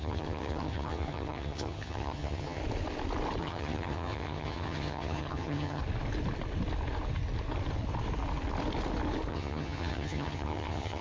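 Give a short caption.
Wind rushing over the microphone of a mountain biker's camera while riding a dirt singletrack, with the tyres rolling over the dirt beneath.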